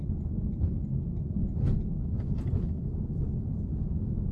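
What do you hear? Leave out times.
Low, steady road and tyre rumble inside the cabin of a BMW i3 rolling downhill on electric drive with regenerative braking, its range-extender engine not running. A few short sharp knocks or clicks break through.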